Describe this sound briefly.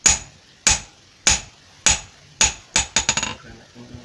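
Hammer beating a metal blade on a small post anvil.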